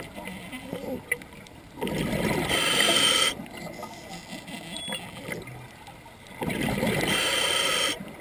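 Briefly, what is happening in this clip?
Scuba diver breathing underwater through an open-circuit regulator.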